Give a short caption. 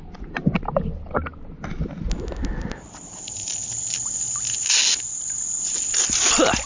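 Underwater creek sound picked up by a submerged camera: muffled low rumbling and gurgling water movement with scattered sharp clicks and knocks from stones and handling.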